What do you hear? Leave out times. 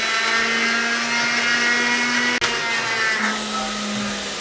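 Electric blender: a few knocks as the jug is set on its base.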